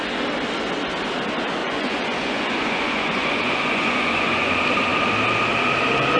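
Korail 361000-series electric train pulling away from the platform: a steady rumble of the cars rolling, with a traction-motor whine that sets in about two and a half seconds in and rises slowly in pitch and loudness as the train accelerates.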